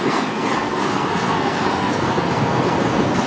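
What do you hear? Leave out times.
Freight train of autorack cars rolling past at close range: a steady rumble of steel wheels on rail.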